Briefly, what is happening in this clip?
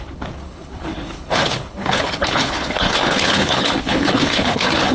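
A hand rummaging through a cluttered shelf of tools and supplies: rustling, crinkling plastic and small items knocking and clicking against each other.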